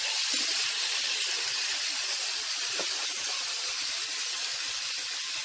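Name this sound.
frying food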